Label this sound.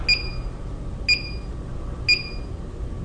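CO2 alarm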